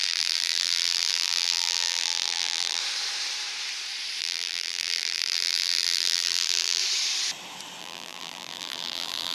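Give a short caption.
Heavy thunderstorm rain hissing, with spray from tyres on the waterlogged highway, changing abruptly several times. In a quieter middle stretch with scattered ticks of drops, storm water gushes up around a manhole cover because the sewer cannot take the flash rainfall.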